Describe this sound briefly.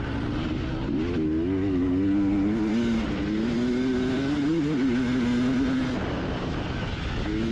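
Two-stroke dirt bike engine heard on board while racing, its pitch climbing and dropping over and over as the rider works the throttle and shifts through the gears.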